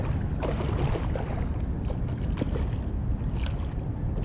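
Wind buffeting the microphone, with irregular splashing from a hooked milkfish thrashing at the surface at the end of the line.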